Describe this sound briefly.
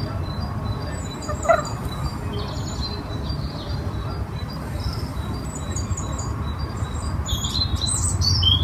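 Birds chirping: many short, high chirps scattered throughout, over a low steady hum.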